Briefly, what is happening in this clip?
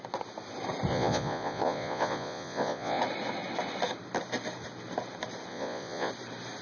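Clear plastic packaging being handled: scattered light clicks, taps and crackling, with a few sharper clicks.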